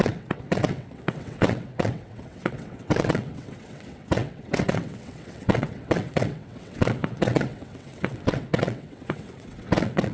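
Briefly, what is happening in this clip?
Aerial fireworks going off in a long rapid barrage.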